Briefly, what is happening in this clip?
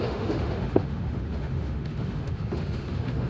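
Steady seaside background noise.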